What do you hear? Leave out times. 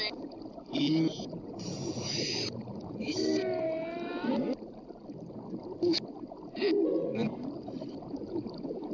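ITC spirit-box style audio: a rapid stream of short, chopped fragments of reversed, remixed speech, broken up with clicks and bursts of hiss, over a faint steady high whine.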